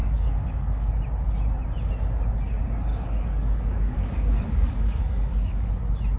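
Steady low wind rumble on the microphone, with faint, short, high chirps of small birds repeating a few times a second and a few soft clicks.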